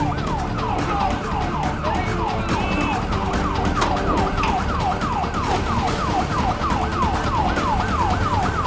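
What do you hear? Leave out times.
Police siren in a fast yelp.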